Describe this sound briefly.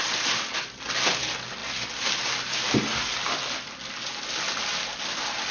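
Handling of a lens's packaging: a zipper on a padded fabric lens case drawn open.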